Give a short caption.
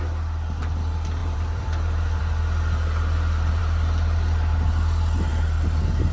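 A school bus's diesel engine idling steadily.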